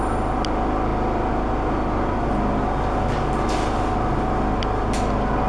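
A steady mechanical hum, with a few faint clicks scattered through it.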